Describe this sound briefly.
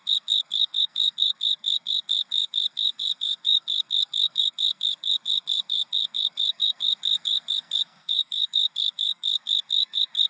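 Crickets chirping.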